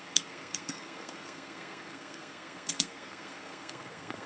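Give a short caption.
Metal fork clinking against a dinner plate while eating.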